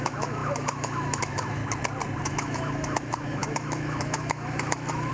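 A horse's hooves beating fast on a paved street, over the steady hum of a motorcycle engine running alongside. A slow rising and falling wail sounds in the background.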